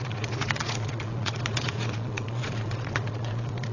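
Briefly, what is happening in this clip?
Clear plastic film crinkling and crackling in irregular bursts as it is torn and pulled off a plastic lunch box tray, over a steady low hum.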